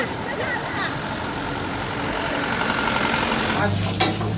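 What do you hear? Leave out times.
A container truck's diesel engine running with a steady low hum, under people talking.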